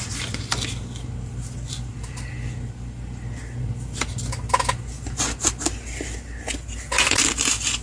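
Light rustling and tapping as a stiff cardboard strip is handled and pressed flat on a cutting mat. Near the end a clear acrylic ruler is set down on it with a short, sharp clatter, the loudest sound here.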